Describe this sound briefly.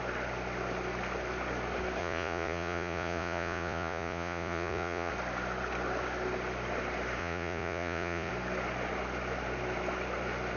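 Outboard motor of an inflatable boat running steadily at slow trolling speed, with water rushing past the hull.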